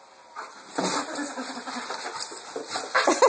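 Doberman vocalizing excitedly as it lunges for a treat held just out of reach, starting about half a second in. Near the end a person breaks into rhythmic laughter.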